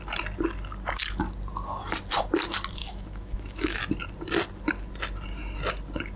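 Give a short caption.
Close-miked chewing and crunching of crispy fried chicken, with bites into the skin crackling irregularly throughout.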